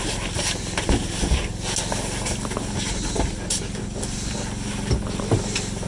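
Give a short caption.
Steady low hum of a portable generator running, with soft knocks and rustling of upholstered cushions and seat boards being moved and set in place.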